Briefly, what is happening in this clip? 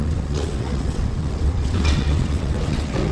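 Low steady rumble of a large hall, with a few scattered knocks and faint indistinct murmurs.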